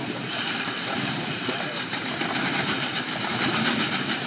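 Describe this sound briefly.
Jeep Wrangler's engine running steadily as the Jeep wades slowly through water up to its doors.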